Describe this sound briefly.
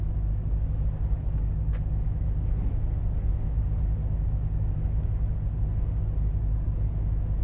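Steady low drone of a Volvo FH 460 truck cruising at road speed, heard inside the cab: its 13-litre six-cylinder diesel and the road noise. The drone holds even throughout.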